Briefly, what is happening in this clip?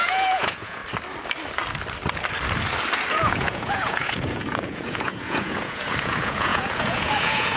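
Players and onlookers shouting and calling out over an outdoor pond hockey game, with skate blades scraping the ice and sharp clacks of sticks.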